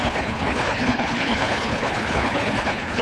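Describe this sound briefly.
Train sounds.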